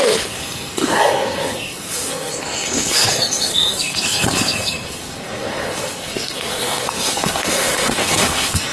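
Rustling and scuffing in dry grass as a dead hog is rolled over and handled, with a few sharp knocks and a brief louder sound just after the start. A short, high ticking trill sounds in the background about midway.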